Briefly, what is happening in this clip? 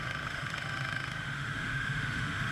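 Zipline trolley pulleys running along the steel cable at speed.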